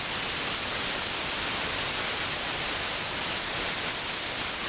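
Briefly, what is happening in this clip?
Loud, steady hiss, even throughout, with no distinct knocks, clicks or tones.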